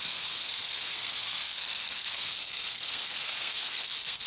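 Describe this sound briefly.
Wind rushing over the microphone of a camera on a moving motorcycle, a loud steady rush that drowns out the engine.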